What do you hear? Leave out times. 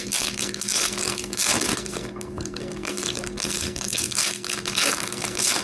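Foil wrappers of 2022 Topps Pro Debut baseball card packs crinkling and tearing as the packs are opened by hand. The crackle comes in repeated spells with brief pauses between them, over a faint steady hum.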